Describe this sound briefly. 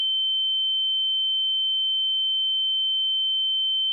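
A steady, high-pitched pure tone held at an even level throughout, a ringing effect laid over the film's sound.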